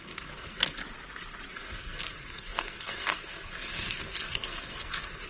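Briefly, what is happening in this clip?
Footsteps crunching and shuffling through dry fallen leaves while dead branches are picked up and handled for firewood, with several sharp knocks of sticks striking each other or the ground.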